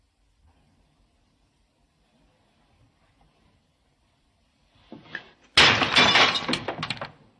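A sudden loud crash of breaking glass about five and a half seconds in, the shattering running on for about a second and a half.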